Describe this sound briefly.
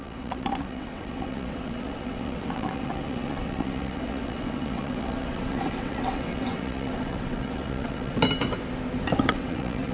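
Vertical milling machine running and cutting a steel bar clamped in a vise.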